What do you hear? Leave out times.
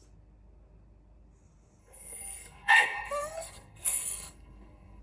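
Small white long-haired dog vocalising at its own reflection in a mirror.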